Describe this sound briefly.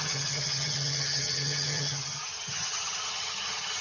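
Angle grinder grinding down a cut-off metal bracket: a steady, high, hissing whine as the disc bites the steel.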